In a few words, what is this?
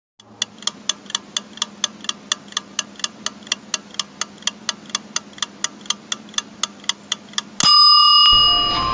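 clock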